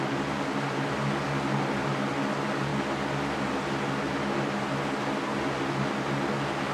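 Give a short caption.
Electric fan running steadily: a constant rush of moving air with a steady low hum underneath.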